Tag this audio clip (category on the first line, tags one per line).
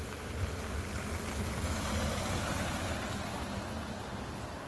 Sound effects > Vehicles
transportation
vehicle